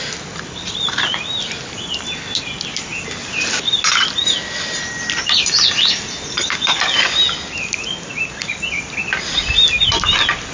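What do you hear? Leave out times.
Irregular clinks and knocks of dishes and utensils, a few of them sharp and loud, with small birds chirping steadily in the background.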